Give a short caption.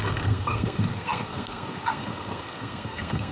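Watercock calling.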